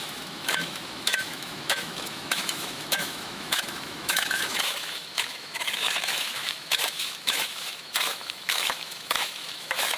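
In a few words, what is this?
striking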